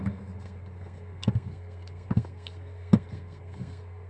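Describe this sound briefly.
Scattered small knocks and clicks of hands and things on a table.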